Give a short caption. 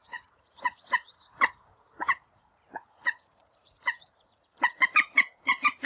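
Common moorhens giving their fighting call.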